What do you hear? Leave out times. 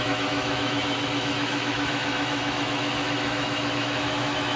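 Vevor MX400 mini lathe running.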